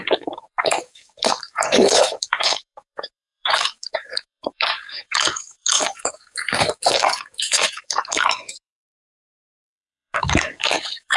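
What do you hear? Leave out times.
Close-miked eating sounds: a person chewing mouthfuls of chicken curry, with many short, irregular wet smacks and clicks.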